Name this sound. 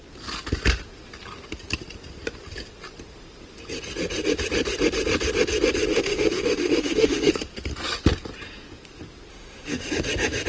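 hand saw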